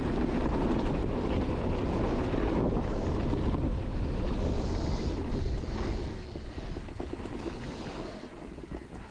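Wind rushing over the microphone and tyre noise as an electric motorbike rolls along a dirt forest trail with its motor unpowered. The noise is loud at first and dies down from about five and a half seconds in as the bike slows.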